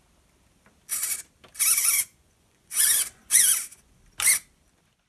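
Model truck's steering servo whining in five short bursts, each with a wavering pitch, as it turns the front wheels from side to side.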